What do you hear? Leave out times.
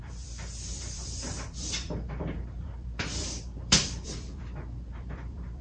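Chalk scratching across a blackboard in a series of short strokes as a character is drawn.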